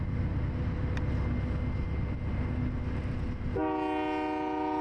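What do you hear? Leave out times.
Union Pacific freight train of empty covered grain hoppers passing close.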